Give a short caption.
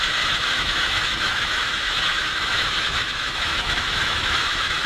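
Wind rushing over a motorcycle-mounted camera at motorway speed, a steady loud hiss, with the sport motorcycle's engine droning steadily underneath.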